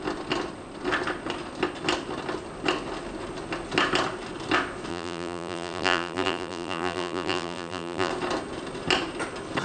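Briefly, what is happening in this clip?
Green yuzu peel scraped back and forth on a box grater.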